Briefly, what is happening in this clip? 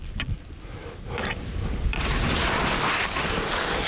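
Skis sliding and turning through soft snow.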